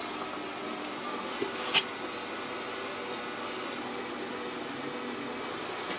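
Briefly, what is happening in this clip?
A few separate sharp knocks of a cleaver chopping through boiled chicken on a wooden chopping board, over a steady background hum.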